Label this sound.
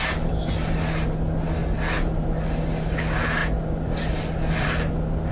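dog brush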